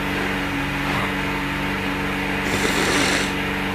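A crying woman sniffling: one long noisy breath in through the nose about three seconds in, over a faint steady electrical hum.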